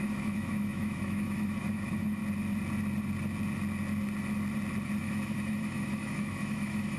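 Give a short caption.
Zlin light aircraft's piston engine and propeller running steadily in flight, heard loud inside the closed cockpit as one continuous drone.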